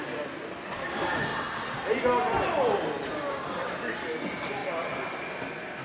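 Several voices calling and shouting over one another, rising to their loudest about one and a half to two and a half seconds in.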